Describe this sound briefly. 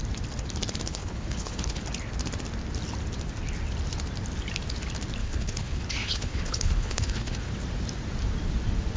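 Low wind rumble on the microphone, with scattered light taps and clicks and a few short bird calls from birds feeding at the food pile.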